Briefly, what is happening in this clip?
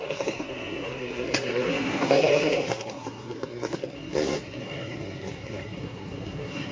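Several dirt bikes ride past one after another, their engines rising and falling in pitch as each one comes up and goes by.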